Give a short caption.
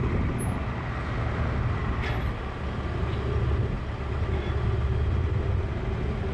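Vehicle engine running steadily, a continuous low rumble.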